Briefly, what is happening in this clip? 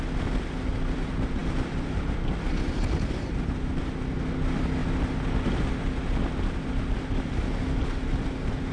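Royal Enfield Meteor 350's single-cylinder engine running steadily at cruising speed, with heavy wind noise on the microphone.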